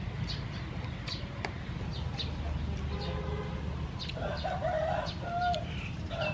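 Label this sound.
rooster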